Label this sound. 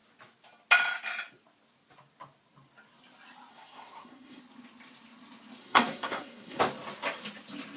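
water tap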